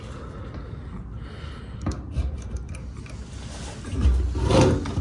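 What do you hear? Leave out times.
Small clicks and rustles of hands working stripped fuel pump wires into a blue butt-splice connector.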